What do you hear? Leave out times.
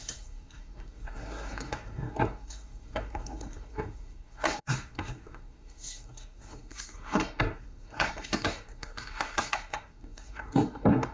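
Handling noise of small objects on a table.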